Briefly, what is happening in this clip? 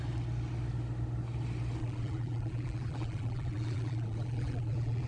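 Steady low drone of boat engines at work across the water, with small waves washing on the shore a few times.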